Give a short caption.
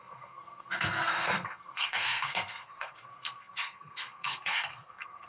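A spoon scraping and stirring in a ceramic pot of broth, with sharp clicks each time it knocks the pot. It is dissolving soybean paste (doenjang) into the stock for the stew.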